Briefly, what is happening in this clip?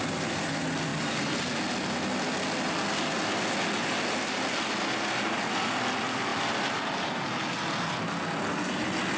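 A pack of hobby stock race cars running at racing speed, many engine notes overlapping. The pitch glides up and down as cars pass and lift for the turns, loud and unbroken throughout.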